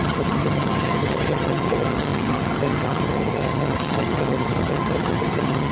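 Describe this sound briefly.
Riding inside a moving train car: steady running noise with a faint steady whine and scattered clicks of the wheels over the track.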